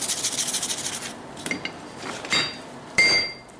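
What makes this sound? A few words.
hammer on anvil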